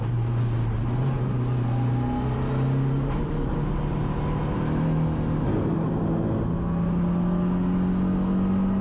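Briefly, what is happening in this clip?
A BMW 318ti race car's four-cylinder engine running hard at racing speed.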